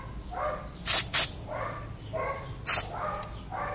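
Three short hisses of aerosol contact cleaner sprayed onto the TV panel's flex-cable connectors: two close together about a second in, one near three seconds. A dog barks repeatedly in the background.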